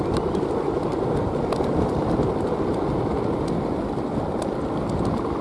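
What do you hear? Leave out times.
Steady wind noise buffeting the microphone, a low, even rumble with faint voices underneath.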